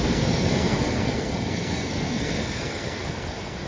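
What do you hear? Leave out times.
Ocean surf breaking and washing over rocks, swelling and ebbing, with wind rumble on the microphone.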